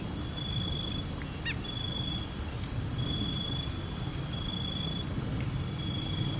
Santuario, Antioquia, Colombia - Natural soundscape Santuario
Field recording captured on the rural areas of Santuario, Antioquia, Colombia.
10:00 pm night, clear sky
Zoom H2n inner microphones in XY mode.
Recorder at ground level.
9 September 2013